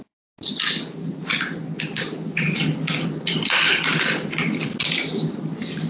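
Typing on a computer keyboard: irregular key clicks, several a second, with one louder click about three and a half seconds in, over a low steady hum.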